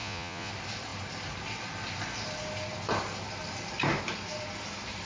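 Floured salmon fillets frying in a pan: a steady sizzle. Two sharp knocks come about two and a half and three and a half seconds in.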